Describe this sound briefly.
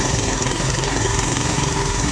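ATV engine running at a steady pitch.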